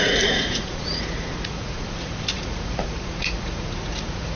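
Gloved hands gripping and pulling at the stuck wooden handle of a Yankee ratchet screwdriver: a short rasping rub at the start, then a few faint, scattered clicks as the handle is worked.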